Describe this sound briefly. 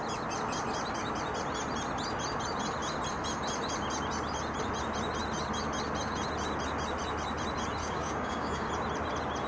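Hairy woodpecker nestlings begging from inside the tree cavity: a continuous fast, high chatter of many short calls that never lets up.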